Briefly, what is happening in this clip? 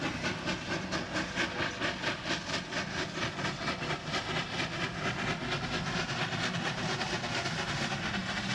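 South African Railways class GEA Garratt steam locomotive working hard uphill with a train of wagons, a fast steady chuff of exhaust beats over the rumble of the train.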